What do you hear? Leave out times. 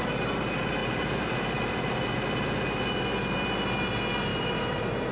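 New Holland 5500 tractor's diesel engine working under load, pulling a super seeder through stubble field, with a steady high whine over the engine note.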